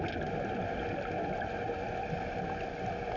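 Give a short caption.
Underwater ambience heard through a camera housing.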